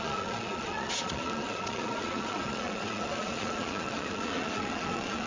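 Steady electrical hum of shop equipment over a background haze, with one sharp clink about a second in.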